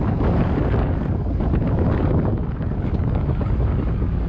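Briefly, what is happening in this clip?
Heavy wind buffeting the microphone of a Suzuki M50 motorcycle at road speed, a loud steady low rumble, with the bike's running mixed in underneath.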